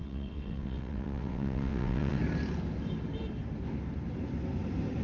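Inside the cabin of a stationary car: a steady low hum from the idling engine and the ventilation blower fan pushing air through the vents, the car's air conditioning not working.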